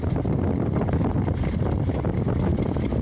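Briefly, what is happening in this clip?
Fishing boat's engine running steadily, with a fast, even chugging beat.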